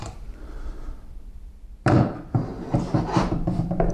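Plastic knocks and rattles from handling an OASE Bitron C UV clarifier as its spiral cleaning wiper is taken off the quartz glass sleeve and set down. A sharp knock comes about two seconds in, followed by lighter clicks.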